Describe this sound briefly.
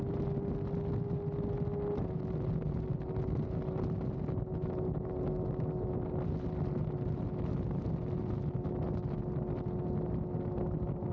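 Motorcycle engine running at steady freeway cruising speed, with wind and road rush over the microphone. The engine holds one steady pitch that creeps up slightly.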